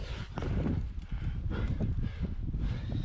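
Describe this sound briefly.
Rubbing, scraping and irregular knocks and clicks from a climber's hands, shoes and gear against the granite, picked up by a helmet-mounted camera, over a low rumble that rises and falls.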